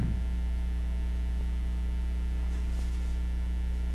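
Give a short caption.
Steady electrical mains hum: a constant low buzz with a stack of even overtones.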